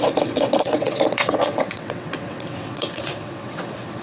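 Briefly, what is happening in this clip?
Screwdriver working at the small Phillips screws of a cover plate on a Subaru EJ engine block: irregular metal clicks and scrapes.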